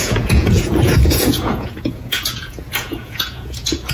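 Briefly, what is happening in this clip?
Eating sounds at close range: chewing and wet mouth clicks and smacks, with chopsticks on food, as short irregular clicks.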